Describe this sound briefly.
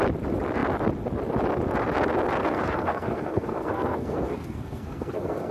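Wind rushing over the microphone at an open window of a moving car.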